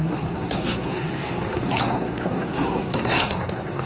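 A spatula stirring and scraping mushroom masala around a kadai, with a light sizzle from the cooking vegetables. A sharp knock about two-thirds of a second in is the loudest sound, with a smaller one near the middle.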